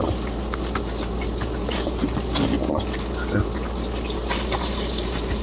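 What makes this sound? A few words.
frying fish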